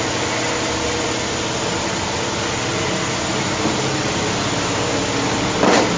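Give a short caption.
Steady mechanical hum of repair-shop machinery.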